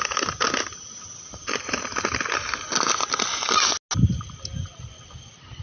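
Plastic seed bag crinkling and crackling as it is handled and seed is taken from it, in two spells. It cuts off abruptly about four seconds in, leaving only faint low sounds.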